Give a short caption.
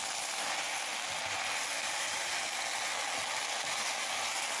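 Macaroni and beef stir-frying in a pan.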